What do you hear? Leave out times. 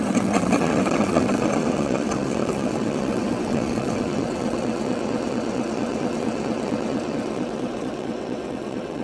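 Narwal Freo robot mop's base station washing the mop pads: a steady mechanical whir with a low hum.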